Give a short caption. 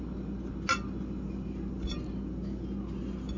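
Table knife clinking against a ceramic plate while mustard is spread on bread.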